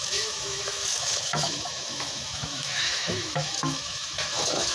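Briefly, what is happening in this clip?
Dry rice sizzling as it fries in hot oil with chopped onion and green pepper in an aluminium pot, while a wooden spatula stirs it, scraping and knocking against the pot.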